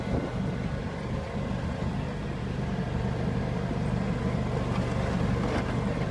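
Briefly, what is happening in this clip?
John Deere X720 lawn tractor's V-twin engine running steadily under load while its 54-inch front blade pushes snow.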